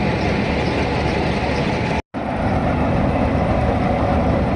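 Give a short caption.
Standard Corporation combine harvester running steadily, its engine and machinery making a continuous dense noise.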